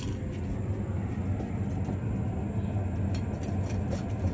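Golden retriever eating kibble from a stainless steel bowl, with light scattered clicks of food against the metal, over a steady low hum. It opens with a brief clatter as food is dropped into the bowl.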